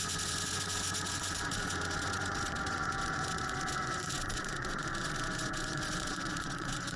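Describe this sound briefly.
Motorcycle engine running on the move.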